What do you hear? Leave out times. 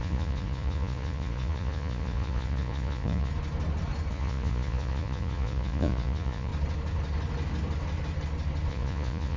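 Boat engine idling steadily with a fast, even low throb.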